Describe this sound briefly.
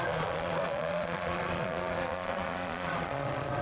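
Two drag-racing cars launching off the line side by side and accelerating hard down the strip, engine pitch climbing.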